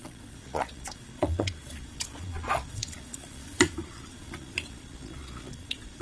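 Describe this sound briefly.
Close-miked chewing and biting of chewy tteokbokki rice cakes in spicy sauce, with scattered sharp clicks and taps of spoon and chopsticks on the bowl.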